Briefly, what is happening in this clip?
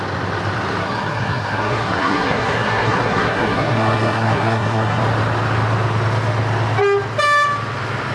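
A convoy of heavy trucks drives past with diesel engines running, their engine notes rising and falling as each passes.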